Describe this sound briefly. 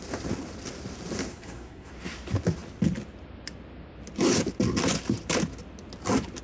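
A cardboard carton and the plastic-bagged goods inside it being handled: crinkling plastic, cardboard scraping and irregular knocks. This is the worker emptying the box into its bin.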